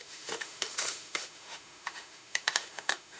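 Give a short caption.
Small scissors snipping kraft cardstock: a run of short, sharp, irregularly spaced snips and clicks as the flaps are cut off.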